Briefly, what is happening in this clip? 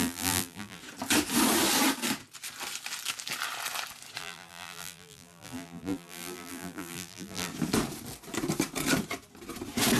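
Packing tape being cut and torn off a cardboard shipping case, and the cardboard rustling and scraping as the case is opened. The bursts of tearing and rubbing are irregular and keep coming throughout.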